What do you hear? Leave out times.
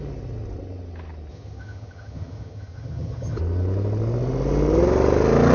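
Range Rover Velar SVAutobiography's supercharged 5.0-litre V8 heard at the exhaust tips: revved in about six short, sharp blips that fall back to a burbling idle.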